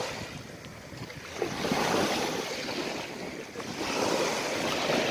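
Small, gentle sea waves washing up onto a sand beach and running back, the rush swelling and fading twice on a calm sea.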